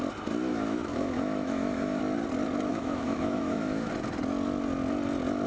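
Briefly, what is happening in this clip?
Dirt bike engine running under load on a rocky trail, its revs rising and falling with the throttle.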